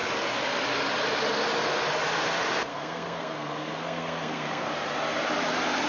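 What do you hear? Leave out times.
Lamborghini Gallardo Spyder's V10 engine accelerating, its note climbing steadily through the revs.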